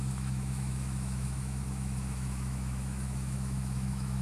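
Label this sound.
boat engine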